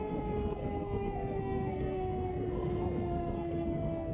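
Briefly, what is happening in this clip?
Fire truck siren sounding while the truck drives.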